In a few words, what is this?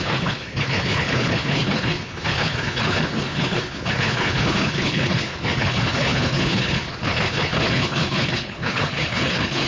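freight train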